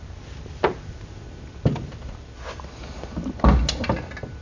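Hood latches being undone and the hood of a Shelby Cobra replica lifted open: about four short sharp clicks and knocks roughly a second apart, the loudest a little before the end.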